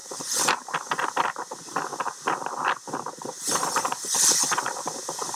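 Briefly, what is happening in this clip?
Strong wind heard through a phone camera's microphone: a rushing hiss that swells in gusts, with a dense crackle of short clicks running through it.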